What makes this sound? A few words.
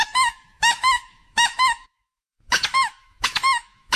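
squeak sound effect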